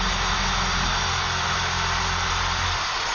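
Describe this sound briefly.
Ridgid reciprocating saw running and cutting through a water pipe.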